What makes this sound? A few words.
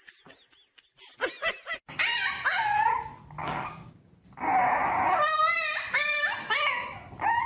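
dog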